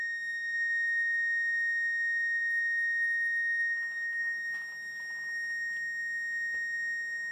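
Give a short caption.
Bedini self-oscillating motor circuit whining with a steady high-pitched tone.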